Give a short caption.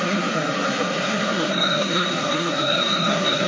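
Diesel air heater, a 4 kW body sold as 8 kW, running steadily at full fan speed on an oversized 65 ml fuel pump, burning rich enough to push carbon monoxide off the scale.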